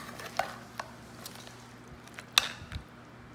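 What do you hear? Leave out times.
Dishes and metal utensils clinking and clattering.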